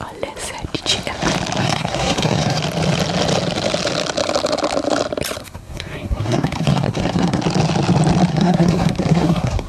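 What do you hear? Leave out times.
Silicone scrubber glove with rubber bristles rubbed against the microphone grille.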